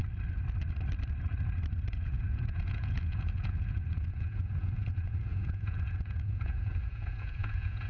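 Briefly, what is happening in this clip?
Wind buffeting the microphone of a handlebar-mounted camera on a moving bicycle, a steady low rumble, with tyre noise and scattered clicks and knocks from bumps in the path.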